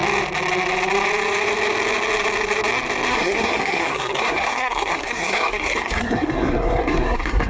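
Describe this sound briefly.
Quadcopter drone's motors and propellers whirring, their pitch wavering up and down as it manoeuvres.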